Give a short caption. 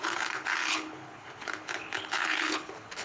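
Ash gourd being sliced against an upright curved cutting blade: several short scraping cuts through the firm flesh, with pauses between them.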